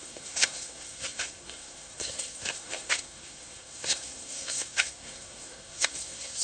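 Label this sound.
crochet hook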